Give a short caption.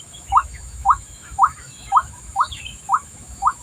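A white-breasted waterhen calling.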